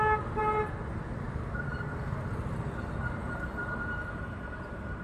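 Steady street traffic noise with a vehicle horn giving two short toots in the first second.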